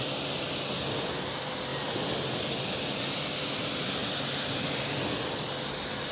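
Pressure washer jet spraying water onto a car's wheel and wheel arch, rinsing off foam: a steady hiss of water.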